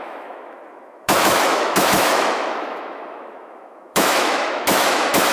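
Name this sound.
rifle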